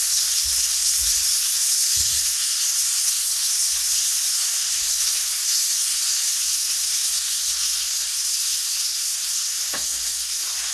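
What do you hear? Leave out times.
Swai fillets frying in hot olive oil and butter in a skillet.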